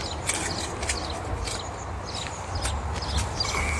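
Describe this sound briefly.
A small folding steel stove (Bushbox LF) full of charcoal being handled and moved with a gloved hand: scattered metal clicks and knocks, with steps and scrapes on gravel. Under it runs a steady low rumble of motorway traffic.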